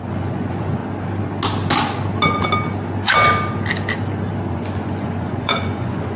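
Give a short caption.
Metal serving spatula clinking against a glass baking dish and a ceramic bowl while scooping gelatin cubes: a dozen or so sharp, scattered clinks, a few ringing briefly.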